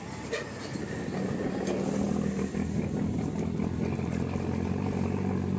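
Engine of a heavy REO 6x6 cargo truck loaded with sugar cane running as it drives, getting louder about one and a half seconds in, with a few light clicks near the start.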